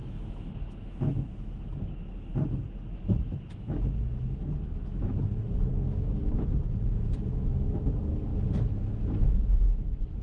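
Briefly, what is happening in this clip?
Rain ticking and pattering on the windshield and roof of an Acura MDX, with the wipers sweeping, heard from inside the cabin.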